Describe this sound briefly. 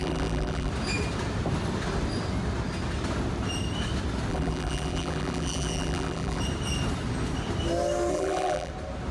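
A locomotive's multi-note chime sounding in a long-long-short-long pattern.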